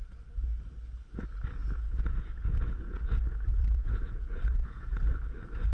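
Snowboard sliding and scraping over tracked, packed piste snow, mixed with low wind rumble on the microphone; the rushing noise rises and falls unevenly.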